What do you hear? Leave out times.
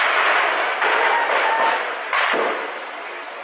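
Heavy gunfire from tanks on a ridge.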